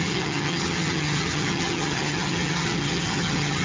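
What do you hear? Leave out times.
Rice combine harvester's engine running at a steady speed as the machine works through the rice field, a constant even drone.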